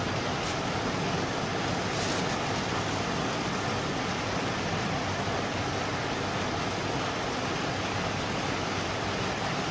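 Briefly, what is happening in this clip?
Automatic facial tissue log saw machine running, a loud, steady, even mechanical noise, with a few brief sharp high sounds breaking through now and then.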